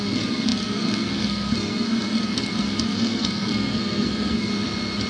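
Mamba3D 3D printer running with its print head over the bed: a steady mechanical hum with thin, steady stepper-motor whines above it and faint light ticks.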